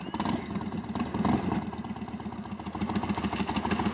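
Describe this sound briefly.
2009 Yamaha Warrior's 1670 cc V-twin engine running as the motorcycle is ridden.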